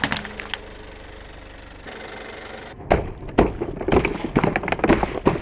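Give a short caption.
Small plastic drink bottles with foil lids bursting under a car tyre as it rolls over them.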